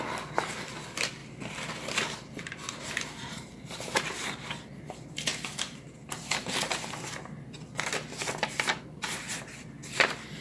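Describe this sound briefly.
Hands handling and opening a small cardboard box, with scattered scrapes and rustles.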